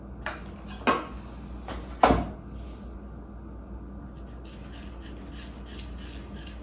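Bread dough being mixed in a bowl, flour being worked into the wet sourdough mix: three knocks against the bowl in the first couple of seconds, then a steady run of quick scraping and rubbing strokes.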